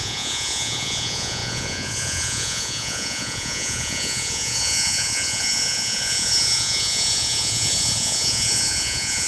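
RS-100L vacuum emulsifying mixer's main tank running at slow speed, its agitator and wall scraper turning: a steady low motor hum under high, slightly wavering whining tones, a little louder from about halfway through.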